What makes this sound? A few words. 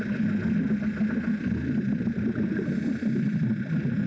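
scuba bubbles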